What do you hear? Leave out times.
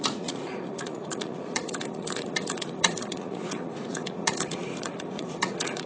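Ratchet wrench clicking in quick irregular strokes as it turns the differential fill plug back in, over a steady low hum.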